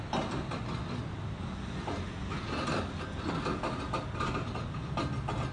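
Brake disc rotor being handled and fitted onto a car's front wheel hub: scattered metallic clinks and light knocks of the disc against the hub, over a steady low hum.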